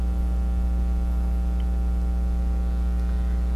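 Steady electrical mains hum: a low, unchanging hum with a row of evenly spaced higher overtones, and no other sound until a man's voice begins right at the end.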